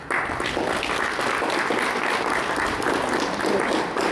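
A group of people applauding, starting abruptly a moment in and keeping up steady clapping, in welcome of a guest.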